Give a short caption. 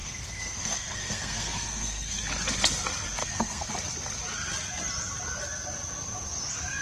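Outdoor forest ambience: a steady, high insect drone runs throughout, with scattered short chirping calls and a few light clicks.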